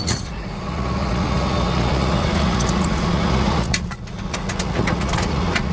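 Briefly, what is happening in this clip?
Rollback tow truck's engine idling steadily, with scattered metal clanks and jangling of chains and hooks as its under-bed toolbox is opened and gear handled.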